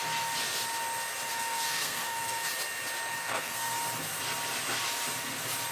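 Curved grooming scissors snipping through a dog's facial fur: faint, irregular snips over a steady background hiss with a faint high whine.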